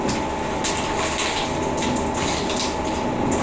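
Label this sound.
water tap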